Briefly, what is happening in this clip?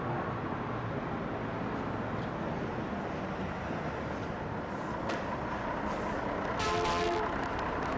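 Outdoor street noise of a procession walking along a road, a steady rushing haze with scattered clicks.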